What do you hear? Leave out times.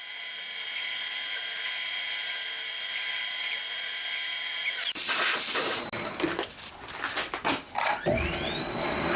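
Metal lathe running with a steady whine. After a break it spins up with a rising whine and runs steadily while the spinning part is worked by hand.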